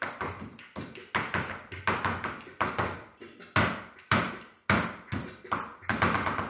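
Flamenco shoes striking the floor in zapateado footwork, the escobilla section of a flamenco dance: sharp heel and toe stamps in an uneven rhythm, breaking into a rapid run of strikes about six seconds in.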